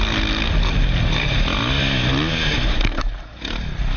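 Dirt bike engine running under throttle, its pitch rising and falling several times about two seconds in, then easing off briefly a little after three seconds before picking up again.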